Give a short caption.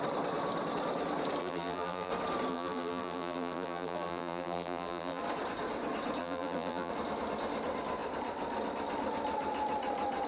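Singer EM9305 embroidery machine stitching out a design, its needle running in a fast, even patter.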